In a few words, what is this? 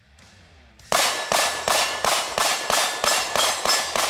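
metal clang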